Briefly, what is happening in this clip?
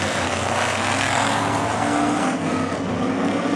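A pack of dirt-track sportsman coupe race cars with their engines running hard together, loud and unbroken, the pitch rising and falling as the cars accelerate and back off through the turns and straights.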